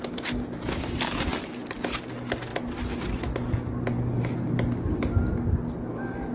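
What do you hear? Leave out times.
Woodpecker pecking at tree bark: irregular single taps.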